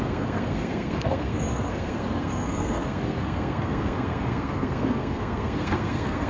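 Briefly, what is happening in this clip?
Steady road traffic noise from cars on a busy city street, mostly low-pitched.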